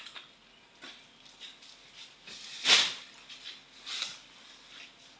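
Rustling and scuffing as workers move through tall grass and handle cement sacks on a truck bed. A louder rush of noise comes about two and a half seconds in, and smaller ones follow.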